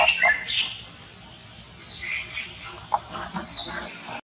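Macaques giving a quick run of short, high-pitched calls in the first second, followed by a few fainter high chirps and a single sharp click. The sound cuts out just before the end.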